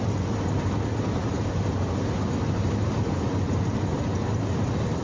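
Steady road noise inside a moving vehicle's cabin at highway speed, with a constant low drone.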